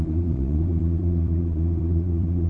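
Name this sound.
airliner cabin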